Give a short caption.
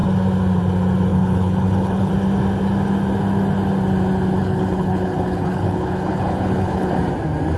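Crawler bulldozer's diesel engine running steadily at high revs while the dozer pushes earth.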